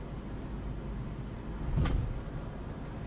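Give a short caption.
Car road noise heard from inside the cabin while driving at speed: a steady low rumble of tyres and engine.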